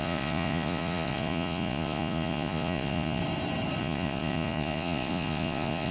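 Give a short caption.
Airbus A320 turbine running steadily on the ramp: a constant rushing roar with several high, steady whining tones over it.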